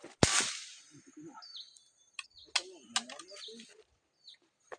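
A forest bird calling over and over, each call a short high note that drops in pitch. A single sharp, loud crack comes about half a second in, and a low voice murmurs near the middle.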